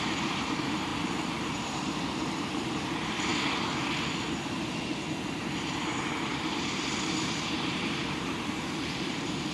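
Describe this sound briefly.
Parked jet aircraft running on the apron: a steady, loud rushing noise with a thin, high, constant whine on top.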